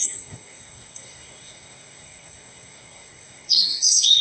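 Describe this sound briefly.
A bird chirping.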